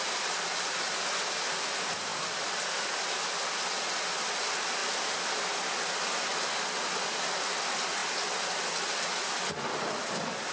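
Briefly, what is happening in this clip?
Heavy thunderstorm rain pouring down steadily, an even dense hiss.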